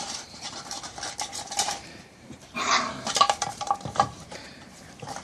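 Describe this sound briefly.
Puppies knocking a hard plastic toy about on concrete paving slabs: irregular bursts of clattering and scraping knocks, quieter for a stretch late on.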